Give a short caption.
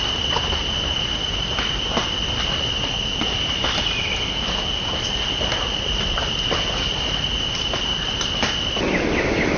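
Birds calling in a series of short recordings joined end to end.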